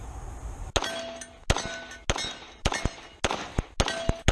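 Canik TP9SFx 9mm pistol firing 124-grain rounds in a steady string: about seven shots roughly two-thirds of a second apart, starting about a second in, with the pistol cycling every round without a jam. A short ringing tone follows several of the shots.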